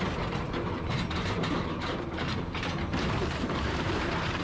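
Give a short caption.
Excavator's car-dismantling claw tearing into a scrapped car: sheet metal crunching and cracking in sharp, irregular snaps over the steady running of the excavator's engine.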